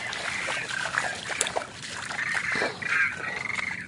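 Repeated duck-like quacking calls, over water sloshing and twigs and brush rustling and snapping as people wade and set branches in shallow water.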